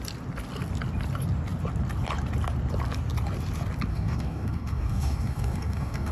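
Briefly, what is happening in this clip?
Dogs licking and chewing at scraps on concrete.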